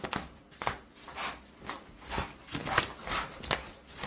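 Close-range hand-fighting: a quick, irregular run of short slaps and swishes as arms strike, block and brush against each other and against clothing.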